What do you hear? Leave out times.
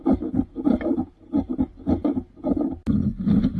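Hand tools, a card scraper and a hand plane, worked in quick repeated strokes across an oak board, scraping and shaving away the ridges left by the saw cuts.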